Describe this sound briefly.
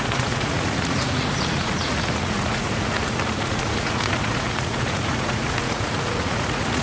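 Heavy downpour of rain, a dense, steady hiss of countless drops that keeps an even level throughout.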